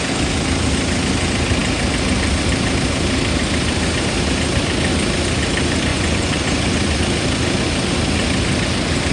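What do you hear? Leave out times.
Steady low rumble of road vehicle engines, without rises or breaks.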